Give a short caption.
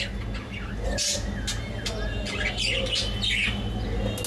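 Candy wrappers handled and opened by hand: plastic and foil packaging crinkling in scattered sharp bursts.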